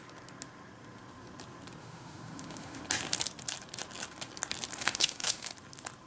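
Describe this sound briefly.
Irregular dry scratching, crackling and clicking from a Dorcus titanus typhon stag beetle and a Hercules beetle grappling on a bark-covered log, their claws scraping and catching on the bark. The sounds come in flurries.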